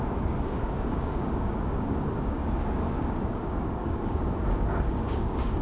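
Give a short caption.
Steady road and engine noise heard inside a moving car, a continuous low rumble.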